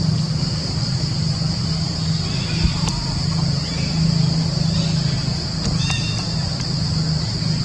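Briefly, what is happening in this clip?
Outdoor forest ambience: a steady high-pitched insect drone over a low steady hum.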